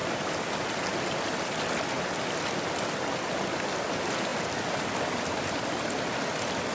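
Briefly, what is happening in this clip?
Fast, shallow stream water rushing and churning around an Archimedes screw pump turning in the current: a steady, even rush.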